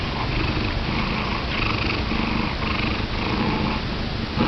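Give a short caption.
Domestic cat purring faintly and steadily, close up.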